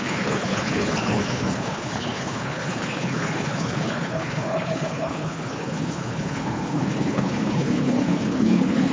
Cl. 75 #28:97, Bogotá, Colombia - little busy environment Bogota
This place is a sidewalk path in a middle stratum neighborhood, located in Bogotá. This place has a little crowded environment where you can hear Cars and motorcycles move from one place to another and it gets pretty close to the microphone.
You can also hear in the distance some dog barking and birds. The audio was recorded in the afternoon, specifically at 8 pm. The recorder that we used was a Zoom H6 with a stereo microphone and a xy technique.
Región Andina, Colombia, 22 May 2021, 08:00